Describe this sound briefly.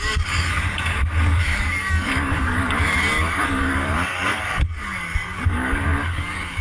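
Yamaha YZ250 two-stroke motocross bike's engine revving up and down as it is ridden hard over sand, with its pitch repeatedly rising and falling. Heard from a helmet camera, with wind rushing over the microphone.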